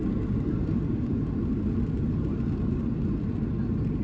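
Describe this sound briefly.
Loud, steady low rumble in the cabin of a Boeing 737-900 during its landing rollout just after touchdown.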